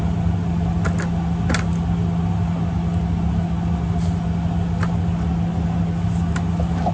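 A steady low hum, like a small motor or appliance running, with a few light clicks.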